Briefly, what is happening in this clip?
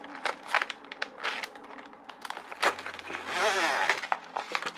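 Kitchen handling sounds.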